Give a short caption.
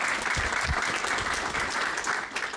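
Audience applauding.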